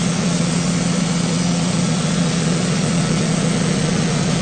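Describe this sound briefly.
Engine of a Wood-Mizer LT15 Wide portable band sawmill running steadily while its band blade saws through a black locust log.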